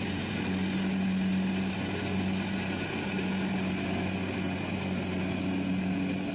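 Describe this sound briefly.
Kubota combine harvester's diesel engine running steadily under load as it cuts and threshes lodged rice, a continuous hum with slight rises and falls.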